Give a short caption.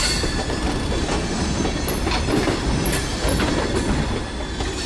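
Freight cars of a slow-moving train rolling past, wheels squealing and knocking over the rail joints.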